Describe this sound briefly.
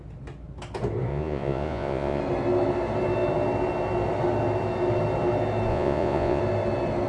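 A lid clatters onto a stand mixer bowl.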